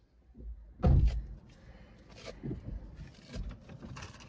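A single heavy thump inside a car about a second in, followed by rustling and small scattered clicks as things are handled on the back seat.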